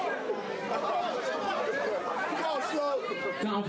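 Many voices talking over one another, crowd chatter in a hall between rap verses.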